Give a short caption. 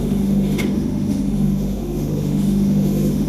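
A steady low hum.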